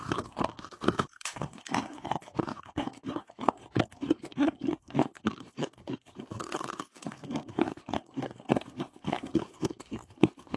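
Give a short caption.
Slate pencil sticks bitten and chewed.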